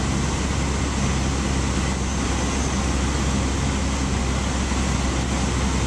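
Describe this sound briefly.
Cessna 152's four-cylinder Lycoming O-235 engine and propeller running steadily in flight, heard from inside the small cockpit as a loud even drone with a low hum.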